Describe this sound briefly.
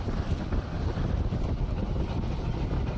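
Steady wind noise on the microphone mixed with a small fishing boat's motor running and water rushing along the hull as the boat moves slowly through a light chop.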